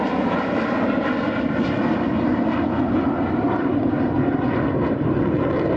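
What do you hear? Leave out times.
Twin-engine jet noise from two Blue Angels F/A-18 Super Hornets flying past in formation.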